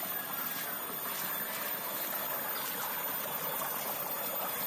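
Water rushing steadily down a small concrete irrigation channel.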